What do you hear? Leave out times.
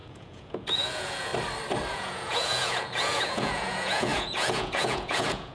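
DeWalt power drill driving pocket-hole screws into a pine cross member, its motor whining in runs that rise and fall in speed with the trigger.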